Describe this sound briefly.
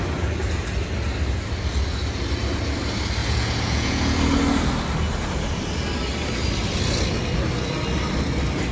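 Freight train rolling slowly past.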